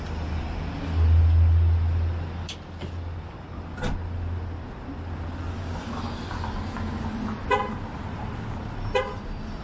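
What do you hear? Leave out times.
Downtown street traffic.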